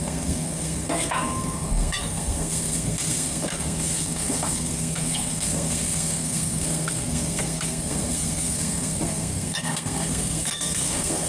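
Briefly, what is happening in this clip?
Beef sizzling on a stainless-steel flat-top teppan griddle.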